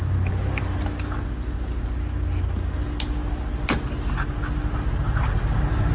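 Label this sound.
hand tools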